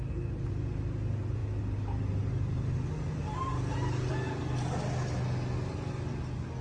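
A low, steady rumble like a motor vehicle's engine, with a few faint short chirps about three and a half seconds in.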